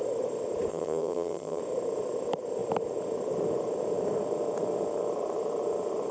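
Steady, muffled water noise picked up by a camera held or mounted underwater as it moves through an eelgrass bed, with two faint clicks about two and a half and three seconds in.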